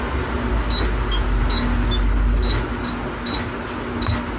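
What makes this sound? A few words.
touch switch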